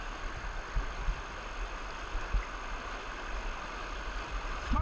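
Whitewater rapid rushing steadily around a kayak, with a few low thumps about one and two and a half seconds in. Near the end, a short loud shout that rises and falls in pitch.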